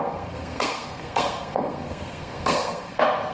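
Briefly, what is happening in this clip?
Butcher's cleaver chopping a goat leg, meat and bone, into pieces on a wooden chopping block.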